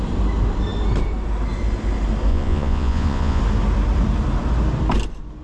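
Steady low rumble of traffic through an open car door, then the 2023 Daihatsu Xenia's door slamming shut about five seconds in, after which the outside sound is muffled.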